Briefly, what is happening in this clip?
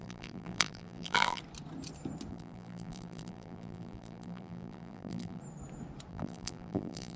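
Small hard items being handled: scattered light clicks and clinks.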